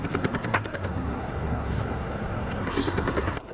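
Birds chirping outdoors over a steady low rumble, with a single sharp click about half a second in. The sound breaks off abruptly just before the end.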